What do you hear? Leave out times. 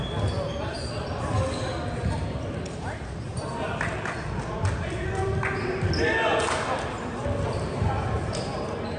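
Indistinct voices and shouts of players echoing in a large gym.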